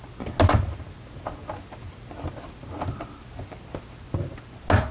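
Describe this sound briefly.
Allen key turning the bottom mounting screw of a wall-mounted electric panel heater: scattered small clicks and scrapes of the key against the screw and the heater's housing.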